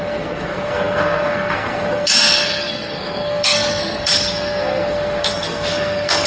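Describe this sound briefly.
Steel longswords clashing.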